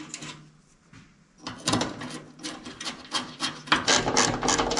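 Rapid rasping, scraping strokes, several a second, as the new fuel pump assembly is tightened down with a hand tool. They start about one and a half seconds in and grow louder about four seconds in.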